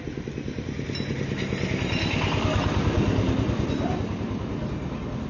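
A motor vehicle's engine passing by: its rapid low pulsing grows louder until about two and a half seconds in, then fades.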